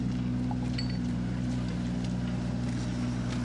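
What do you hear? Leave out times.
IHI mini excavator's diesel engine running at a steady speed while its hydraulics work the boom and curb-stone clamp, lifting and setting a concrete curb stone.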